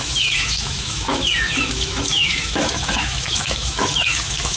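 Chopped onions sizzling in hot oil in a pan, stirred with a few sharp knocks of the spatula against the pan.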